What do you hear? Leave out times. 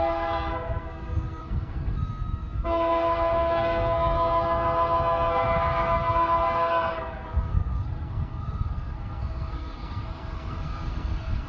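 Canadian Pacific diesel locomotive leading a freight train, sounding its air horn.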